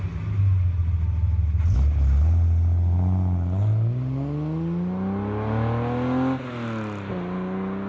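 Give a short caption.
Datsun 240Z's straight-six engine heard from inside the car, pulling up through the gears, its pitch climbing steadily and dropping back at each shift.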